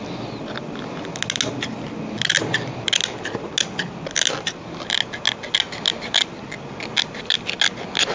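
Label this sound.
shears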